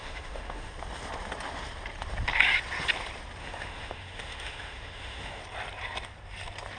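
Leaves and branches rustling and swishing against the camera and clothing as someone pushes through dense undergrowth, with small crackles of foliage. A louder brush of leaves comes about two and a half seconds in.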